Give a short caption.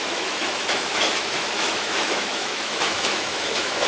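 Steady hiss of a heavy rain-and-hail downpour, with frequent sharp ticks of drops and stones striking hard surfaces.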